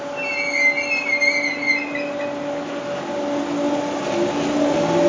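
Merseyrail Class 508 electric multiple unit pulling into a platform with a steady electric hum. A high squeal starts about half a second in and lasts about two seconds. From the middle on, a lower whine drops in pitch and the train grows louder as it slows alongside.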